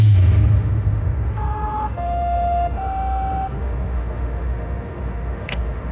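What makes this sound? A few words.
diesel locomotive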